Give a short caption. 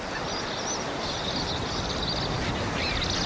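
Seaside ambience: a soft, steady wash of sea and wind that swells a little now and then, under constant high-pitched chirping.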